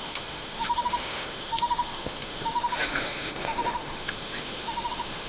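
A bird's short trilled call, a quick run of four or five notes repeated about once a second, over a thin, steady, high insect whine that comes in about two and a half seconds in.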